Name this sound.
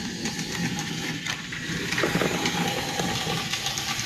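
model train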